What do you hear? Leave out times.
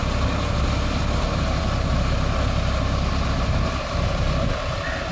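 John Deere 5050D tractor's three-cylinder diesel engine running steadily under load, pulling a rotavator through wet paddy mud and drawing away.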